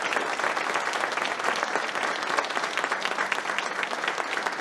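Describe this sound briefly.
Audience applauding steadily.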